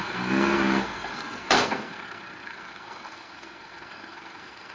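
Six-wheel dump truck's diesel engine revving for about half a second as the truck pulls forward from under its tipped load. A single sharp bang follows just under one and a half seconds in, and then the engine runs on quietly.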